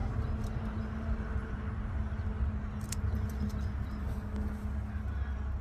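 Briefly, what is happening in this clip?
A steady low mechanical drone runs throughout, and a few sharp clicks stand out over it, typical of scissors snipping okra pods from the stalk.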